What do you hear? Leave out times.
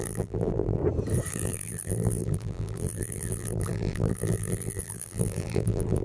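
Spinning reel's drag buzzing out in repeated bursts as a hooked fish takes line against the bent rod, over a steady low rumble.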